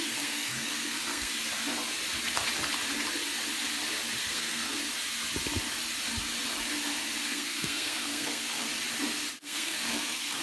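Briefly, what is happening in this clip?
Steady rush of water running in a bathtub during a dog's bath, with a few soft knocks from the dog being handled and lathered.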